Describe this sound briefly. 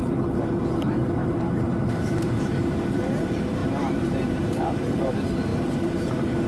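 Cabin noise of a Boeing 737 airliner taxiing, heard from a window seat over the wing: a steady, loud drone from the jet engines with a held hum running through it.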